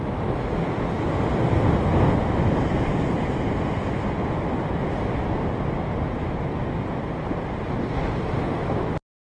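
Sea surf breaking on a rocky shore with wind buffeting the microphone, a steady rushing that cuts off suddenly near the end.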